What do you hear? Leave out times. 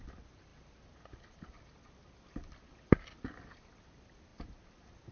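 Paddling an Itiwit x500 inflatable kayak.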